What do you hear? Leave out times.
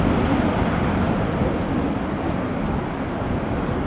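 Jet engine noise from a Lufthansa Airbus A380's four Rolls-Royce Trent 900 turbofans, a deep steady rumble that slowly fades as the airliner flies away.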